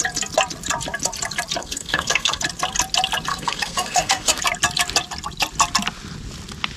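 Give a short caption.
Wood campfire crackling.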